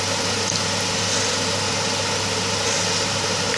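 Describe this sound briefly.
A steady low mechanical hum with an even hiss over it, unchanging throughout, with a couple of faint small ticks.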